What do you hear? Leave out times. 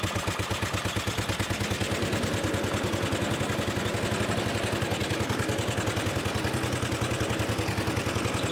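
Vintage 1930s Dennis Z-type 30-inch petrol lawn mower running under way, its engine firing in a fast, even beat with the cutting cylinder engaged and the drive in gear.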